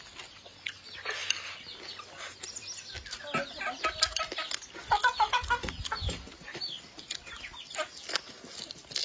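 Chickens clucking, a run of short calls loudest about four to six seconds in, over close-up chewing.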